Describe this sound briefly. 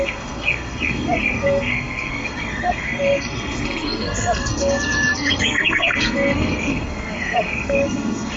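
Birds chirping and trilling in the background, in many short, quick calls.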